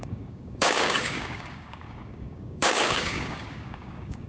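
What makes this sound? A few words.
pistol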